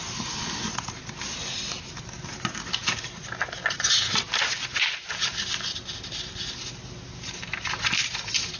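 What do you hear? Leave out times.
A sheet of printed paper being folded and creased by hand against a tabletop: irregular rustling and scraping as fingers press and run along the fold lines, with small clicks and taps.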